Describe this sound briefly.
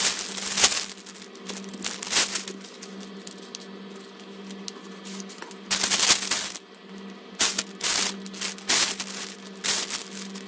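Hands spreading and rubbing small pom-poms over a tray.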